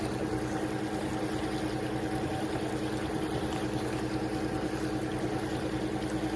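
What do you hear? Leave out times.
Tour boat's engine running steadily, heard from on board as an even drone with no change in pitch.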